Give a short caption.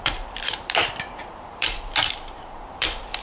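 A series of sharp clicks and snaps at irregular intervals, about a dozen in all, some in quick pairs.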